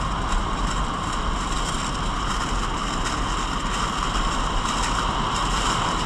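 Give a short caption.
Aluminium foil crinkling in short rustles as it is folded into a parcel by hand, over a steady wash of ocean surf.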